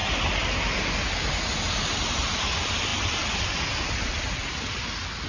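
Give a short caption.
Steady hiss of city street traffic, with cars passing one after another on the road.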